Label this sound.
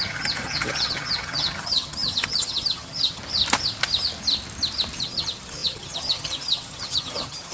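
chirping animal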